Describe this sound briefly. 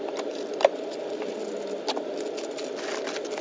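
Clear plastic bags crinkling and rustling as pieces of crisp chiffon-cake rusk are handled and slid into them.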